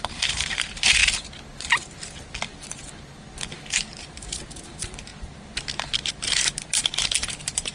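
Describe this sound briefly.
Cardboard box being opened by hand: its flaps and paper insert rustling and crinkling, with scattered light clicks and taps.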